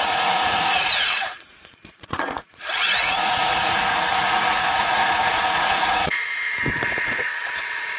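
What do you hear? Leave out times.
Pratt & Whitney metal lathe running with a steady high whine while turning a cone.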